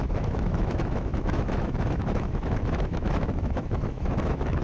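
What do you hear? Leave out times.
Wind buffeting the microphone over the steady rumble of a moving express train, with rattles and clatter running through it.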